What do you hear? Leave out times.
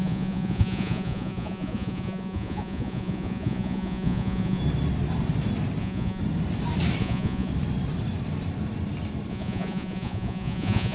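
City bus interior while driving.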